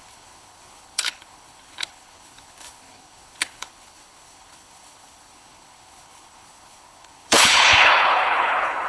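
A few light clicks, then a single .308 Winchester rifle shot from a Savage Model 10 action with a 26-inch Shilen barrel, a sharp crack near the end followed by a long echoing decay of about two seconds.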